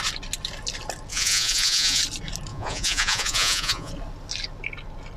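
Aluminium foil wrapped around a shawarma crinkling in a few short bursts as it is handled.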